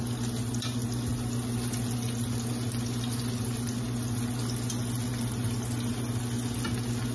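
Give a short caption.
Battered onion rings deep-frying in hot oil in a cast-iron skillet: a steady bubbling sizzle, with a few clicks of metal tongs against the pan as the rings are turned. A steady low hum runs underneath.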